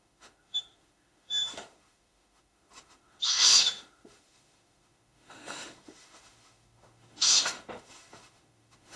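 A hand rubs and turns the riding mower engine's round flywheel screen, making a few short rasping scrapes with small clicks about a half to one and a half seconds in. The two loudest scrapes come about three and a half and seven and a half seconds in.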